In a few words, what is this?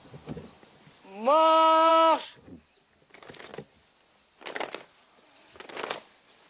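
drill command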